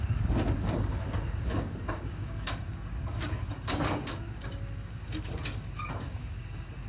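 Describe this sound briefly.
Pickup truck engine running as it pulls away towing an empty dump trailer. The trailer gives a run of short clanks and rattles as it rolls over the uneven grass.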